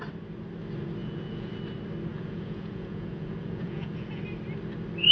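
Steady low hum, with one short high-pitched animal call that falls in pitch about five seconds in.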